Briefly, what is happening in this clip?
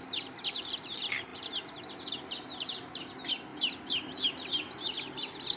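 A brood of newly hatched chicken chicks peeping.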